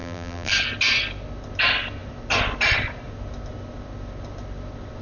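Five short clicks from computer input, in two pairs with a single click between them, followed by a few much fainter ticks.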